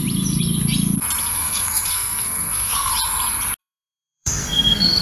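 Forest birds chirping over a steady high-pitched tone. About three and a half seconds in, the sound cuts to dead silence for under a second, and a few short whistled bird notes follow.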